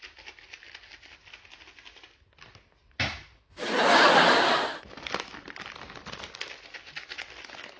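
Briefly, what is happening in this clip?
Plastic crinkling from small wrapped packets of soybeans being handled.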